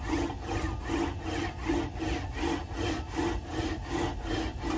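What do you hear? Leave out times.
Stakesy's bench-top English wheel rolling a 1.2 mm aluminium sheet back and forth under pressure between its wheel and anvil, in an even, quick rhythm of repeated strokes as the panel is shaped.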